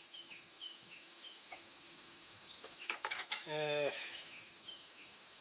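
Steady, loud high-pitched buzzing of a cicada chorus, with a few short clicks a little past the middle as the air-conditioner service-port fitting is handled and a brief vocal sound about three and a half seconds in.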